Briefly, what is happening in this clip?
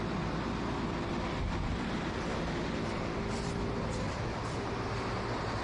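Steady whooshing drone of an electric shop fan running.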